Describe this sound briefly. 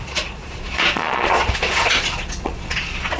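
A hardcover picture book being opened and its pages turned: paper rustling in a few bursts, with some short clicks from handling the book.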